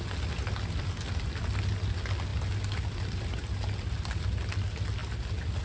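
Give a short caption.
Light rain falling and dripping, with many close individual drops ticking over a steady patter, and a steady low rumble underneath.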